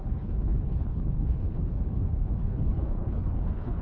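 Wind buffeting the camera microphone: a steady low rumble with no voices. There is one sharp click right at the start.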